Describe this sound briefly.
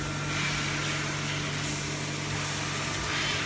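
Steady machine hum and whir of a powered-up Okuma MX55 VA vertical machining center standing idle.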